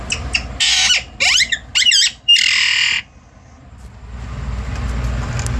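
Alexandrine parakeet screeching: four harsh calls in quick succession, the last the longest, an angry defensive squawk from a bird that is trying to bite.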